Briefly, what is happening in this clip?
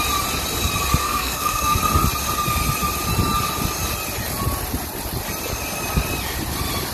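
Kärcher gantry truck wash running, its rotating brushes scrubbing a truck cab with water spraying. There is a steady mechanical rumble, with a faint machine whine that comes and goes.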